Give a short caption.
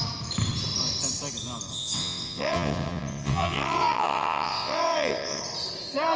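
Pickup basketball game on a hardwood gym court: the ball bouncing on the floor, sneakers squeaking, and players' voices calling out, all echoing in a large hall.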